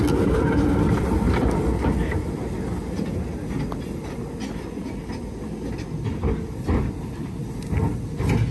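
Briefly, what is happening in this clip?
Small saddle-tank steam locomotive running past at close range.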